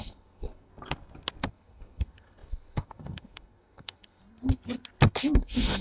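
Scattered clicks and taps of handling close to a webcam microphone, with a short hiss at the start and a longer one near the end, and brief vocal sounds about four and a half seconds in.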